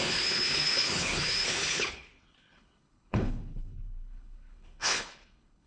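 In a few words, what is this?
drill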